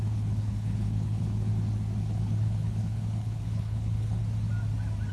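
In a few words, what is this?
engine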